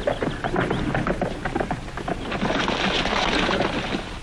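Horse hooves thudding irregularly on turf, many soft knocks mixed with rustling, thickest about three seconds in and dying away near the end.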